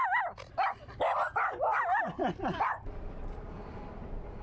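Small dogs yipping and whining, high wavering cries with some falling yelps, that stop about three seconds in; a steady low rumble follows.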